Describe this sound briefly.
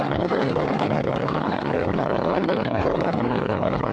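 Twin Mercury OptiMax 300XS V6 two-stroke outboards running at high speed, with wind and spray rushing past the microphone.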